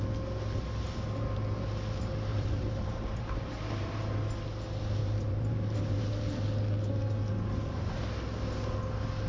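A boat's engine drones steadily while the boat is underway, over the rush of water past the hull and wind.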